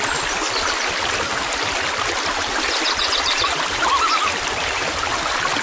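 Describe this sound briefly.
Steady rushing of flowing stream water.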